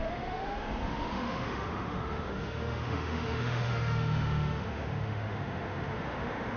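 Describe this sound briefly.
An emergency vehicle siren wailing.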